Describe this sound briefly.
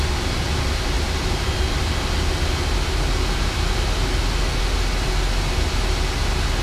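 Airbus A320 flight-deck noise on final approach: a steady deep rumble under an even rush of air, with a faint steady hum.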